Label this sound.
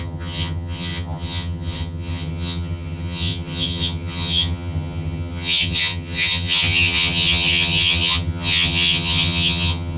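nail file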